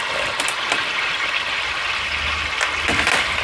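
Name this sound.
aquarium bubbling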